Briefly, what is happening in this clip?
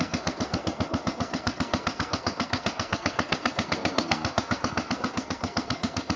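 An engine runs with a fast, even pulsing beat.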